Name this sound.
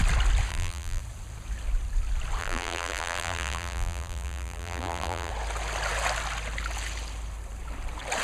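waves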